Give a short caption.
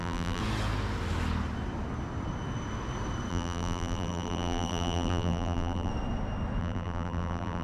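Steady highway traffic noise as container trucks, cars and motorbikes pass one after another, engine and tyre noise swelling with each passing vehicle.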